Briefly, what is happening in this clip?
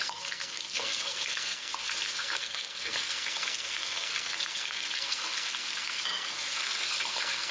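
Raw chicken pieces sizzling loudly in hot oil.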